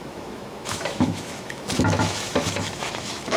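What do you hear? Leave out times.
Tabletop handling noises while eating: a string of light knocks and clicks as food containers and utensils are moved.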